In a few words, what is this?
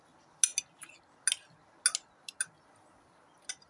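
cutlery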